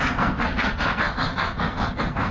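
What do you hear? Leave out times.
Steam locomotive hauling a train.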